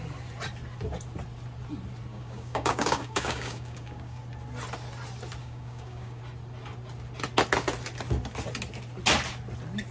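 A few short bursts of clicking and clattering from the dog being handled on the exam table, about three seconds in, around eight seconds and once more just after nine, over a steady low hum.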